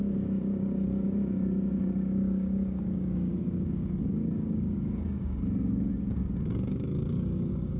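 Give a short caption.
ATV engine running steadily on the move.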